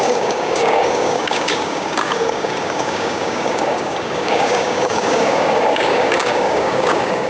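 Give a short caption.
Skateboard rolling.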